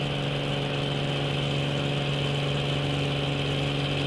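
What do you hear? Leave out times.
Light aircraft's engine and propeller running at high power on the takeoff run, heard from inside the cabin.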